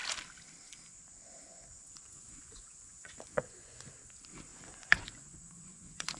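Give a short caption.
Scattered small knocks and clicks of fishing gear being handled in a small boat.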